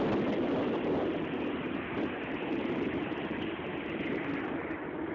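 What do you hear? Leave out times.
Motorcycle engine running steadily while the bike is under way.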